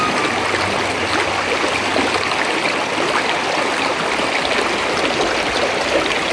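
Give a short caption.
Shallow, rocky river running over stones: a steady rush of flowing water.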